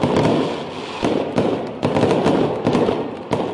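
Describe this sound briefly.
Audience applauding loudly, dense clapping that breaks out suddenly and keeps going.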